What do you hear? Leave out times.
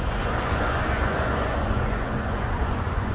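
Road traffic.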